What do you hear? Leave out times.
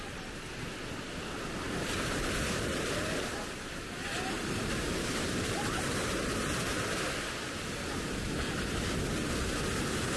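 Small waves breaking and washing up a sandy shore.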